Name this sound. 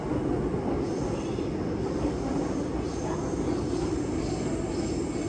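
subway train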